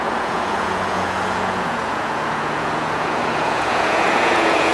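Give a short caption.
Road traffic beside the tracks, a steady drone of car tyres and engines.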